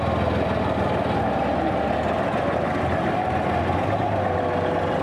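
Tracked infantry fighting vehicle driving over dirt: its engine running loud and steady under load, with the metallic clatter of its tracks and a wavering whine over the top.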